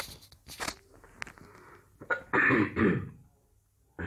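A man coughing and clearing his throat: a few short bursts in the first second, then a louder, longer cough about two and a half seconds in.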